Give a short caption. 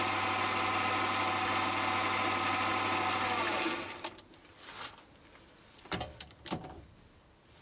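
Metal mini lathe switched on, its motor whine rising as the spindle comes up to speed.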